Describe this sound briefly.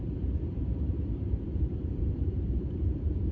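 Steady low rumble of a jet airliner's cabin in flight, the wing-mounted jet engine and rushing air heard from a window seat, with a faint steady hum over it.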